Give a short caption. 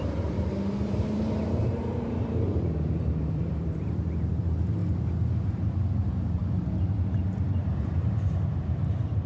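Wind rumbling on the microphone.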